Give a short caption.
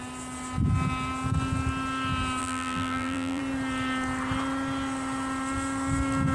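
Electric motor and propeller of a small Foxy Slim VTOL drone in flight, a faint steady buzzing hum that wavers slightly in pitch.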